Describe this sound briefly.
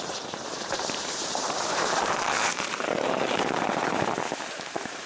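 Thermite burning.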